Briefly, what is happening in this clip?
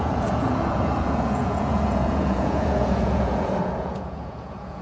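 A motor vehicle passing out of sight.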